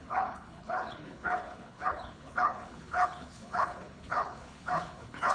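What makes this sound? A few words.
dog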